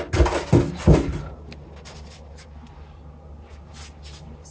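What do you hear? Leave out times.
Fabric dust bag rustling as hands grip and tug it over a large vinyl figure.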